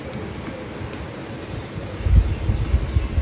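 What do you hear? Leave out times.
Fingers typing on an HP laptop keyboard.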